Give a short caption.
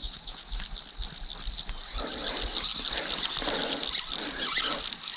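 Fly reel's click-and-pawl ratchet clicking rapidly and steadily as line runs on the reel.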